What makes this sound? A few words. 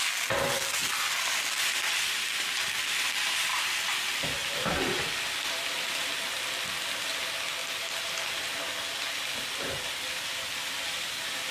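frying pan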